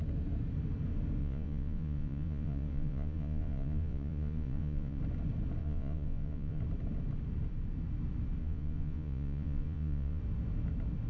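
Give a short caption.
Steady low rumble of a road vehicle on the move, engine and road noise heard from the vehicle itself.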